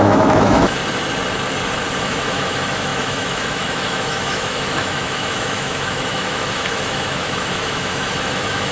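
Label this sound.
car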